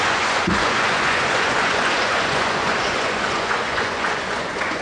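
Audience applause, a steady patter of many hands clapping that fades away near the end, with a dull low thump just under a second in.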